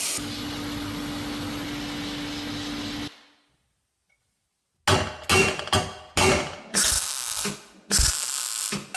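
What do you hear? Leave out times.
Car body metalwork: a run of sharp metal knocks over a low drone.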